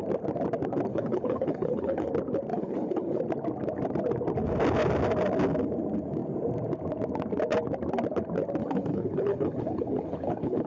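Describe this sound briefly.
Underwater recording: a steady engine drone carried through the water.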